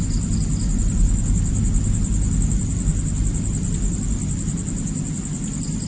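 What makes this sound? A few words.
handling knocks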